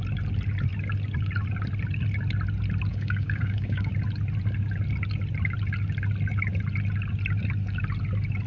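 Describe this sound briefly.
Aquarium water pump or filter running with a steady low hum, with water trickling and splashing continuously over it.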